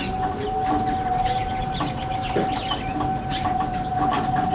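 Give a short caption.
Outdoor warning siren about a mile away sounding a steady tone at one unchanging pitch during its scheduled test. Small birds chirp over it.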